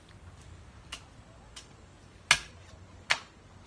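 A hoe blade chopping into garden soil: a few faint sharp strikes, then two loud sharp strikes in the second half, under a second apart.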